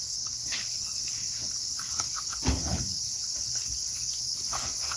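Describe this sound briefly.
Cat crunching dry kibble from a bowl: irregular small crunches and clicks.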